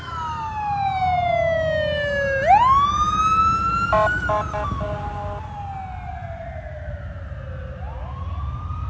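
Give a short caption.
Police sirens of a vice-presidential motorcade escort, several wailing at once in overlapping rising and falling sweeps.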